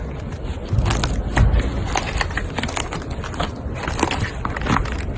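Silicone mold being flexed and peeled off a cast resin crescent: a run of irregular crackles and sharp clicks as the piece pulls free, starting about half a second in.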